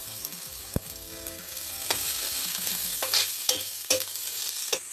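Onions, green chillies, curry leaves, spices and garlic sizzling in hot oil in a steel kadai. A metal spatula stirs them, knocking sharply against the pan several times.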